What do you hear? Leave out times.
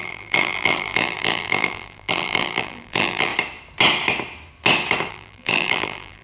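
Hammer striking a whole coconut held in the hand.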